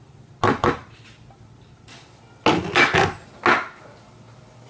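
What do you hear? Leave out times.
Sharp knocks and clacks from a metal garlic press being handled and opened: two quick knocks.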